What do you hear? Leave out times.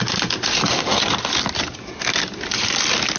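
Clear plastic zip-top bag crinkling and rustling as it is worked off a small terracotta pot by hand.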